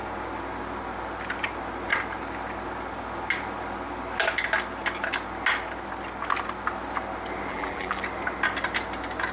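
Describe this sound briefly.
Irregular light metallic clicks and taps of a wrench working on the alternator's positive-lead nut, over a steady low background hum.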